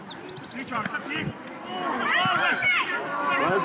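Several voices shouting at once on a football pitch, getting louder and more crowded from about two seconds in.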